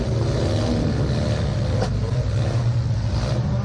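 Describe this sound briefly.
Demolition derby car's engine running hard, heard from inside the stripped cab, loud and steady.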